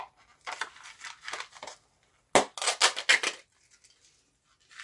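Plastic packet of dark chocolate pieces from a dessert kit being opened by hand: crinkling, then a louder run of sharp rasping tears about halfway through, and one more crinkle near the end.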